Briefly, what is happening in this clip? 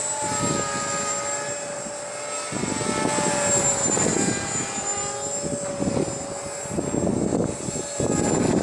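Walkera V450D03 electric RC helicopter in flight.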